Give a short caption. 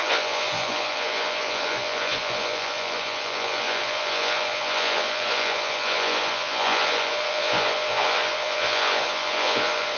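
Dell Precision T5500 workstation's cooling fans whirring steadily while it runs a 3D graphics benchmark, with a thin steady whine over the whir and a few faint clicks.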